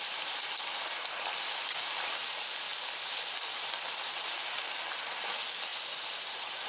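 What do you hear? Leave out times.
Taro dumplings deep-frying in oil at 175 °C, just lowered in on a wire spider strainer: the oil sizzles steadily with scattered crackles and pops.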